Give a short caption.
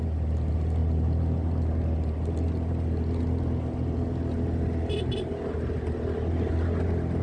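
Motorbike engine running steadily while riding, a continuous low hum with an even, unbroken note.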